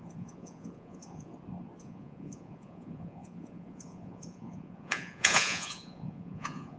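Light ticking of a glass hockey-stick spreader against a Petri dish as bacterial inoculum is spread over the agar and the dish is turned by hand. A louder clatter of the dish being handled and set down on the bench comes about five seconds in, then a couple of single clicks.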